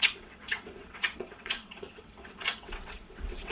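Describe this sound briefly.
Wet, sticky eating sounds: rice and curry mixed and squeezed by hand and chewed with lip smacks, as a stream of irregular small clicks.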